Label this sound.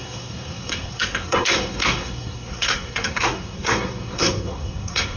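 metal tools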